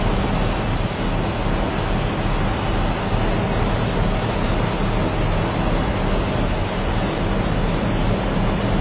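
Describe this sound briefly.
Heavy machinery engines running steadily under a dense mechanical din.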